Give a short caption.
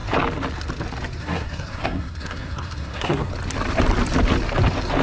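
Mountain bike rolling down a rocky, loose dirt trail: tyres crunching over stones and dirt while the bike rattles with many small, irregular knocks.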